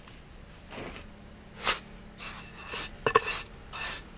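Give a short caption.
Steel mason's trowel scraping and tapping against concrete blocks and cement mortar as mortar is packed into a column form: a run of short scrapes and sharp clicks.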